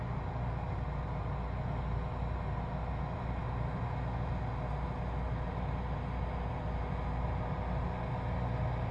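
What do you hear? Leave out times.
Claas Tucano 440 combine harvester running under load while cutting grain.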